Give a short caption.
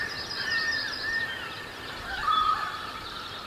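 Ambient birdsong of a virtual outdoor scene: chirps and whistled calls from several birds, with rising-and-falling call phrases repeated many times over quicker high chirps and short trills.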